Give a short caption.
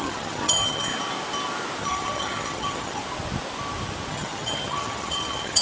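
Small metal livestock bells clanking irregularly at a few different pitches.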